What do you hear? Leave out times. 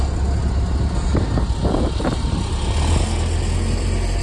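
Construction machinery engine running steadily with a low rumble.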